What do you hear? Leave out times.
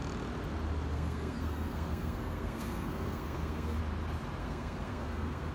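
City bus engines running and moving past in a steady low drone.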